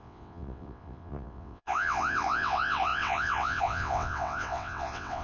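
Police motorcycle escort siren cycling up and down in pitch about three times a second, starting abruptly about one and a half seconds in. Near the end a second siren at a different pitch overlaps it.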